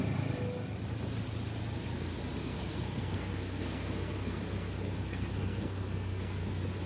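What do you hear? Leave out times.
Motorcycle engine running at a steady speed through a flooded street, with a constant rush of water spray under the wheels.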